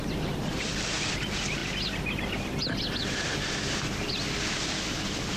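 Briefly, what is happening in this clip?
Small birds chirping here and there over a steady background hiss.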